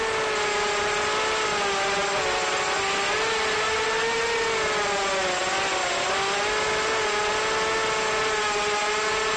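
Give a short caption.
FPV quadcopter's brushless motors and propellers whining, heard from on board, the pitch rising and falling constantly with throttle.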